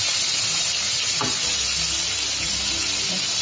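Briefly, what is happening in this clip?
Whole river shrimp frying in hot oil in a wok: a steady sizzle with scattered sharp clicks and pops as the spatula stirs them.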